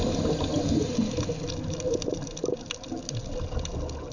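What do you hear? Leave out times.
Underwater sound on a scuba diver's camera.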